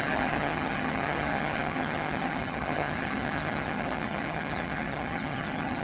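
An express passenger train with LHB coaches running away along the track: a steady rolling noise of wheels on the rails, slowly fading as it recedes.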